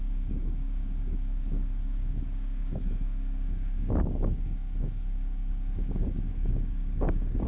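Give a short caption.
Steady low rumble with a constant hum, with scattered soft knocks and thuds.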